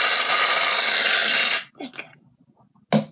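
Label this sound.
aerosol can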